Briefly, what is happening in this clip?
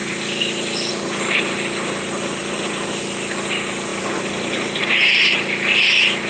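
Simpson 4200 PSI gas pressure washer running steadily, its engine hum under the hiss of the high-pressure jet striking concrete steps.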